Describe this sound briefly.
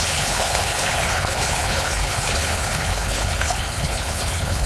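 Batter-coated cauliflower florets deep-frying in hot oil: a steady, dense crackling sizzle as the oil bubbles around the pieces.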